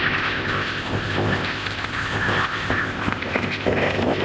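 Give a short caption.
Wind rushing over a helmet camera's microphone while a mountain bike rolls along a dirt trail, mixed with the rough noise of the tyres on dirt and the bike rattling.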